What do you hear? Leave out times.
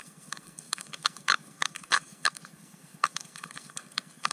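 Knife slitting open a lake trout's belly and the cavity being pulled apart by hand.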